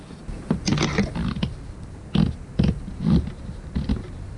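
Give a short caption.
Electrical wires and a corrugated plastic wire loom being pulled through a drilled hole in a plywood cabinet panel.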